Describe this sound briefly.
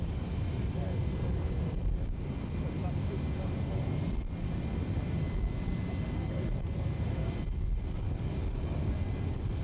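Jet airliner noise running steadily at close range, a dense rumble with a constant high-pitched turbine whine.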